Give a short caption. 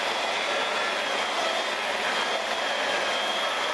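Electric rotary polisher switched on and running steadily with a high motor whine, its sponge buff pad cutting compound into a car's paintwork.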